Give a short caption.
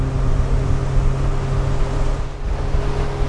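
Speedboat running fast on open water: the outboard motor hums steadily under the rush of water off the hull and wake, with wind on the microphone.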